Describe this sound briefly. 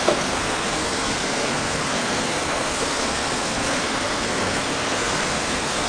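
Steady rain falling, an even hiss without let-up.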